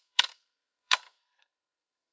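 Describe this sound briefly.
A pair of rattling antlers clashed and ground together in short bursts of rapid, sharp clicking.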